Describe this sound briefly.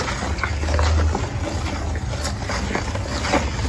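Wooden stick stirring a foamy homemade liquid-soap mixture in a plastic basin: continuous wet swishing made of many quick small strokes.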